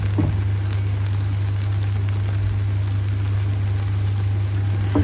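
Yeast blin frying in an oiled frying pan: a steady, soft sizzle with a few faint crackles, over a steady low hum.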